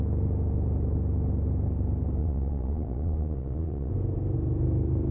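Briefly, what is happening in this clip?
Motorcycle engine and exhaust under way, the engine note climbing under acceleration and dropping back at each gear change, several times over, over a steady low road rumble.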